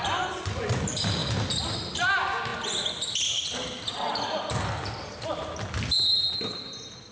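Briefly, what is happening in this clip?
Basketball game sounds in a large echoing gym: indistinct players' voices calling out over the ball bouncing on the hardwood court.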